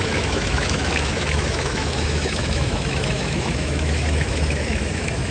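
Water from the Fontana del Pantheon's stone fountain spouts splashing and trickling steadily into its basin.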